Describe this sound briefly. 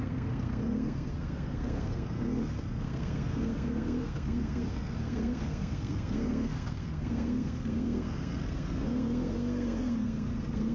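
ATV engine running under way, its pitch rising and falling again and again as the throttle is opened and eased.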